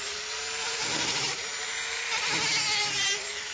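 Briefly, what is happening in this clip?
Flexible-shaft rotary tool running with a small sanding disc on carved wood: a steady motor whine that keeps dipping and recovering in pitch as the disc bears on the wood, over the rasping hiss of the sanding.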